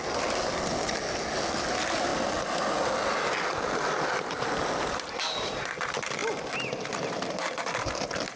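Skateboard wheels rolling over rough concrete, broken by several sharp clacks of the board striking the ground, the loudest about five seconds in and a cluster near the end.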